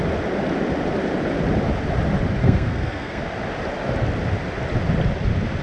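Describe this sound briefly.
Mountain stream rushing over rocky riffles in a steady wash, with gusts of wind buffeting the microphone.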